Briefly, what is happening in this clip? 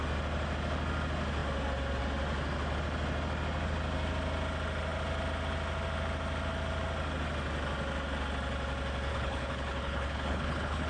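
A 2A042 42-cubic-inch military engine, a two-cylinder air-cooled unit, runs steadily, driving the excavator's hydraulic power unit. Over its low hum sits a whining tone that dips and shifts in pitch a few times.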